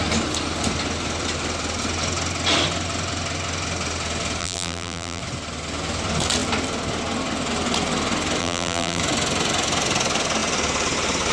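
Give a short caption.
Fiat 70-56 tractor's diesel engine running under load while its front loader scoops and lifts manure.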